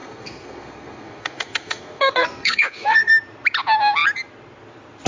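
Alexandrine parakeet making a run of short squeaky, pitch-bending calls and chirps from about one and a half seconds in, opening with a few sharp clicks. Near the end comes a brief flutter of its wings.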